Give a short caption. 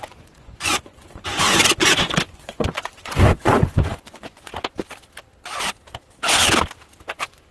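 Woodworking at a bench.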